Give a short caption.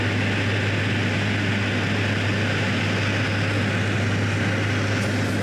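Steady drone of a turboprop airliner's engines and propellers in flight, heard inside the passenger cabin, with a strong low hum that holds constant throughout.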